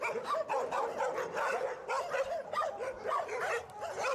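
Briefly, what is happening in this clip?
Many dogs in shelter pens barking, yelping and howling together.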